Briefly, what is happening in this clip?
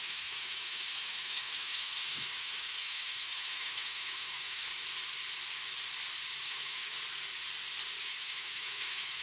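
Bacon wrapped around a chicken breast sizzling in a hot waffle iron: a steady frying hiss with a few faint pops.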